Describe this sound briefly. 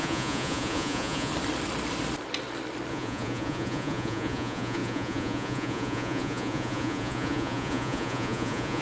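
Rabbit meat, mushrooms and onions frying in a pan, a steady sizzle with faint crackles over a low hum.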